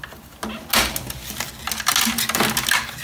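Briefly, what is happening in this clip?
Plastic wire-harness connectors being unplugged and handled on a Whirlpool top-load washer's control board: scattered clicks and snaps with wires rustling.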